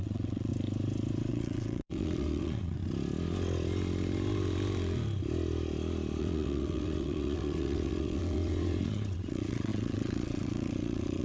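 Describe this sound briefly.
Single-cylinder four-stroke trail motorcycle engine running under way, heard close up from the rider's position. The engine note eases off and picks up again several times as the throttle is worked on the dirt trail.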